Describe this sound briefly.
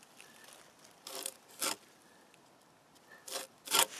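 A knife blade scraping along the bark of a downed silver birch log, shaving off the papery outer bark.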